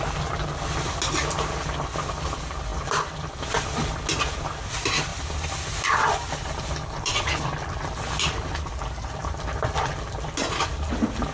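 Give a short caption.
Chicken and potato stew bubbling in a metal wok.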